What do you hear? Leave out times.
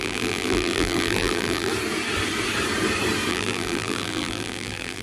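Electric kettle heating water, a steady rushing rumble throughout.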